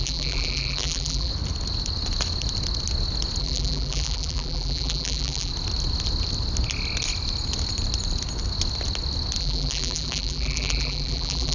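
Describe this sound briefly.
Campfire of burning logs crackling, with sharp irregular pops over a low steady rumble.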